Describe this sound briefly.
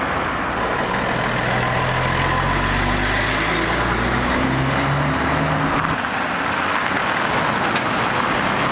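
Cars driving past one after another, their engines running and accelerating away with rising pitch, over steady road traffic noise. The sound changes abruptly several times.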